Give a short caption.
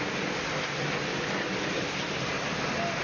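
Heavy rain pouring steadily onto a street and running water, an even, constant hiss.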